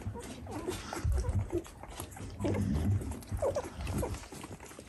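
Eleven-day-old Dalmatian puppies making faint, short squeaks and grunts several times, with a couple of soft low bumps.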